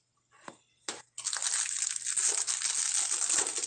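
Cellophane wrapping on a box crinkling as it is handled and pulled off, starting after about a second and a half of near silence.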